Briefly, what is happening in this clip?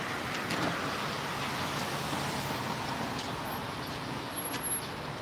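Steady city road traffic noise: passing vehicles rumbling with no break.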